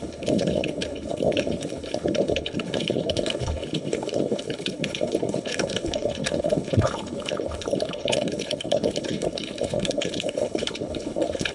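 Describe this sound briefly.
Muffled, steady rushing of water heard through a GoPro's waterproof housing while submerged.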